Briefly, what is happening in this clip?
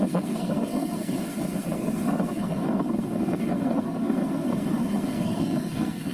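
Steady low drone of ship engines carrying across the water.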